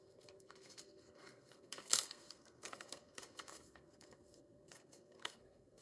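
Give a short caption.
Stiff white wrapping paper being unfolded and pulled away from a gift box by hand.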